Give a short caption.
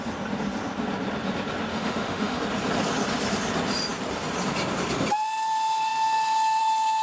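A Ty2 2-10-0 steam locomotive passing with its train, its running noise and steam hiss growing louder as it approaches.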